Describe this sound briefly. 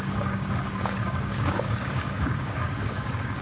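A small engine running steadily with a low drone, and a few faint clicks.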